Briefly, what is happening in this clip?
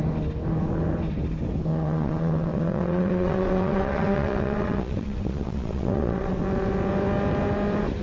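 Exhaust and engine of a hard-driven performance car accelerating through the gears. The revs climb and drop sharply several times as it shifts or lifts off, including one longer fall where it slows.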